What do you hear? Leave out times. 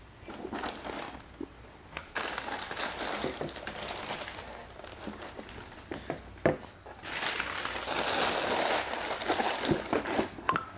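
Tissue paper rustling and crinkling in a cardboard shoebox as it is unpacked, with a couple of sharp knocks of the box.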